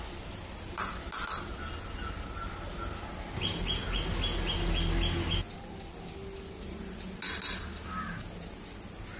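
A steel spoon clinks sharply against the bowl a few times: three quick clinks about a second in and two more near the end, as spice powders are added to gram flour. In the middle, a bird chirps rapidly for about two seconds, about four chirps a second.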